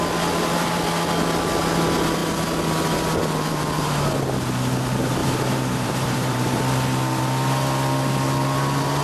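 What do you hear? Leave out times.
Motorboat engine running steadily while towing a tube, with the rush of the churning wake and wind on the microphone.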